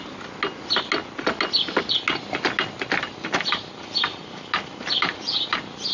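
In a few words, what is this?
hydraulic pump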